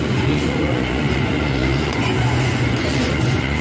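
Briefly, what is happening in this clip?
Restaurant room noise: a steady low hum.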